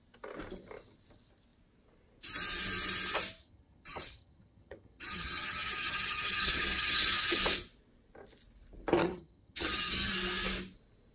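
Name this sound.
servo motor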